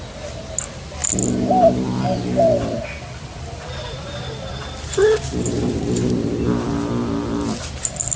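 Animal calls: two long, low, drawn-out cries, with short high chirps around them.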